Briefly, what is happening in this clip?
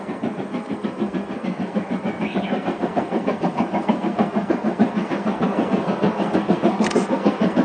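JNR Class C11 steam tank locomotive working under steam as it approaches.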